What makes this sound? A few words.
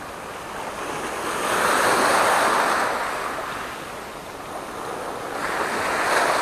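sea waves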